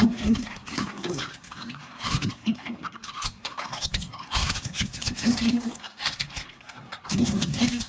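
Twin-shaft shredder's rotating cutter discs crunching and cracking hard plastic parts, plastic gears and a small circuit board, in irregular bursts of sharp cracks over the steady hum of the machine's drive.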